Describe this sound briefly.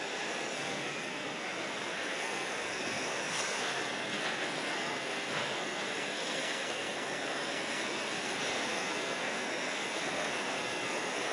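Ocean surf breaking and washing in a continuous rushing noise.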